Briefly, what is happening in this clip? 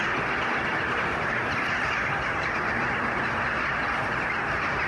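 A large flock of birds calling all at once: a dense, continuous din in which no single call stands out.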